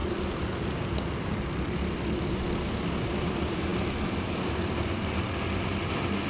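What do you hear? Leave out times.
A pack of Honda cadet racing karts running on track, their small four-stroke engines droning together.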